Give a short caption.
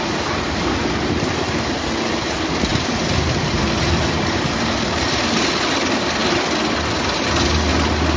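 Roller coaster train rumbling steadily on its track.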